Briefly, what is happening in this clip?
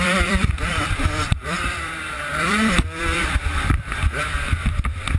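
Yamaha YZ125's two-stroke single-cylinder engine revving up and dropping back again and again as the motocross bike is ridden hard around the track, heard from a helmet camera with wind buffeting the microphone.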